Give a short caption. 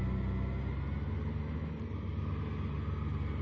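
Kubota M6040 SU tractor's diesel engine running steadily under load while driving a rotary tiller through flooded rice-field mud, its pitch wavering slightly.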